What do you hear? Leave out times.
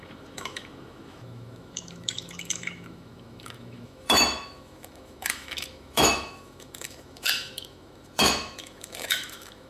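Eggs being cracked against the rim of a ceramic bowl.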